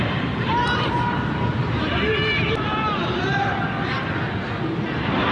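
Football stadium ambience from a live match broadcast: a steady wash of ground noise with scattered distant shouts from the pitch and stands.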